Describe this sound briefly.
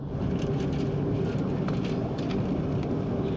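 Airbus A330-300 cabin noise on the ground: a steady hum of the engines at idle, with a few steady tones in it and some light clicks.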